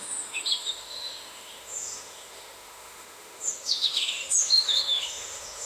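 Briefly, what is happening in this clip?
Birds chirping and singing in short high calls.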